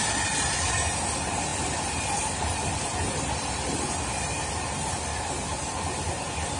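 Freight train's open wagons rolling past at speed: a steady noise of steel wheels on rails, easing slightly about a second in.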